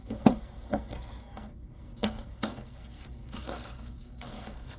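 Oracle cards being hand-shuffled: irregular light taps and clicks of the cards, with bangles jangling on the wrist.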